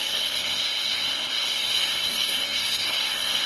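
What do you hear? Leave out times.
Jeweler's gas torch burning with a steady hiss.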